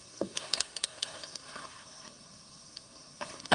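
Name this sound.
torque wrench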